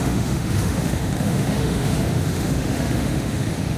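A pack of racing karts running hard past the camera, many small engines blending into one steady drone inside a large metal-roofed arena. It eases a little near the end as the pack pulls away.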